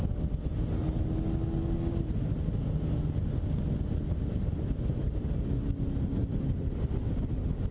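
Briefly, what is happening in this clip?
Kawasaki Ninja 250R's parallel-twin engine under way.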